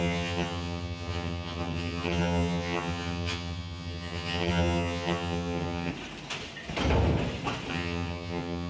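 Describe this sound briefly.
Mechanical stamping press running continuously with an automatic transfer feeder.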